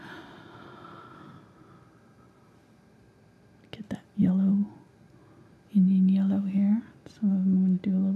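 A person's voice making short vocal sounds held at a single, level pitch, three times in the second half, after a soft breathy exhale at the start and a light click just before the first one.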